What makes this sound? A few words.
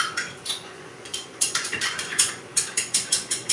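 paintbrush in jar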